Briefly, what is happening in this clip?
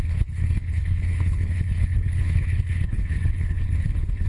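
Cruiser motorcycle engine running steadily while being ridden through traffic, a low rumble with some wind on the microphone.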